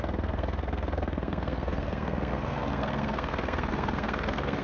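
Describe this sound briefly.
Helicopter flying overhead, its rotor and turbine running steadily.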